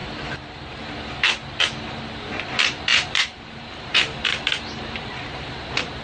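Sharp plastic clicks and taps from a white folding plastic CD player stand being handled and unfolded, about nine in all, some in quick pairs and triples.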